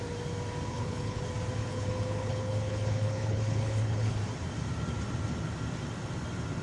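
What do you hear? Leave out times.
Scania K340EB coach's engine and road noise heard inside the passenger cabin while under way.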